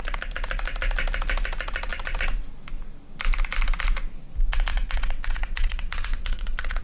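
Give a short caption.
Typing on a Glorious GMMK PRO mechanical keyboard with lubed Kailh Speed Bronze clicky switches, an aluminium plate and PBT keycaps.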